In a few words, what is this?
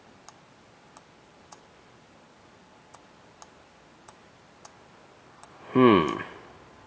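computer mouse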